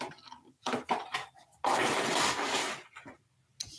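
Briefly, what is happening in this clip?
Foil trading-card pack wrappers crinkling and being torn open by hand, along with cardboard card-box handling. The sound comes in irregular bursts with short pauses between them.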